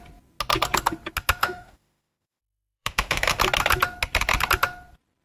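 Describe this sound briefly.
Typing on a computer keyboard: bursts of rapid keystrokes with short pauses between them, and two brief silent gaps.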